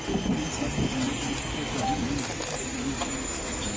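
Low, indistinct talk from a small group of people standing together, over a steady background rumble.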